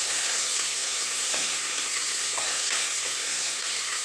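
Grated carrot sizzling in hot oil in an aluminium pan while a spoon stirs it, scraping and knocking against the pan a few times.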